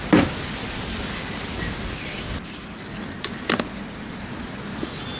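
A sharp thump, then about three seconds later two or three quick sharp clicks as the snap-on lid of a plastic paint bucket is pried open. Faint bird chirps in the background.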